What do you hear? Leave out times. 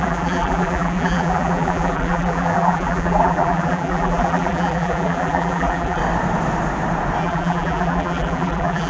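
Interior running noise of a Kuala Lumpur MRT metro train in motion: a steady rumble of wheels on the track with a constant low hum, level and unchanging throughout.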